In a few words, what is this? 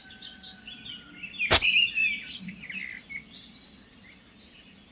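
bird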